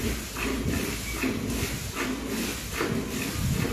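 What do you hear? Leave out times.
Water buffalo being milked by hand.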